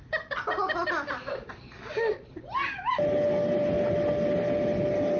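Laughing voices for a few seconds. Then a steady rushing noise with a constant hum starts abruptly about halfway through and holds level.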